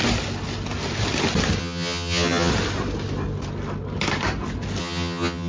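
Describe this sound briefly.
Clear plastic wrap crinkling and tearing as it is pulled off a tower speaker, with irregular sharp crackles and snaps.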